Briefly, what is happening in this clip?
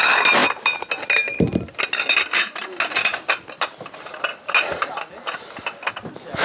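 Glass beer bottles clinking and knocking together as they are taken from a beer crate and gathered up in the arms.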